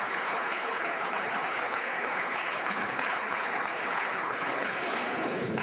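Audience applauding steadily, the clapping thinning out about five and a half seconds in.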